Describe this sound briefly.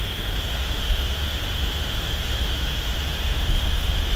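A steady night chorus of insects chirring at a high pitch, over a constant low rumble.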